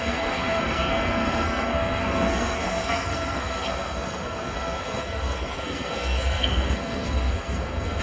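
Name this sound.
train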